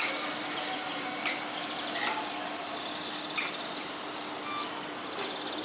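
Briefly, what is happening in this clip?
Small songbirds chirping and trilling on and off in the trees.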